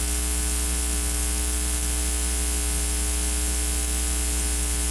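Steady low electrical buzz with hiss and no programme sound: the broadcast soundtrack has dropped out, leaving only the recording's mains hum and noise floor.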